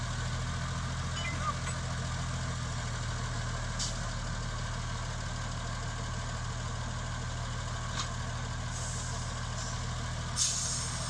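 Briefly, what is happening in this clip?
Mk48 narrow-gauge diesel locomotive idling at a standstill.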